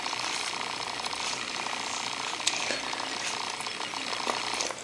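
Steady, fine crackling hiss like fizzing or bubbling, with a few light clicks.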